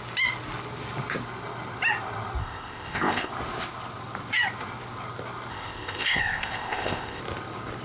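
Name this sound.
cat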